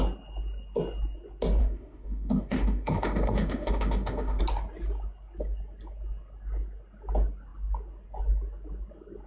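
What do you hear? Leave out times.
Typing on a computer keyboard: runs of rapid keystrokes broken by short pauses.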